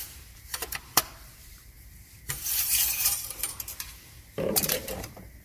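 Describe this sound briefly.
Steel engine oil dipstick being drawn out of its tube, in several bursts of metallic scraping and clinking.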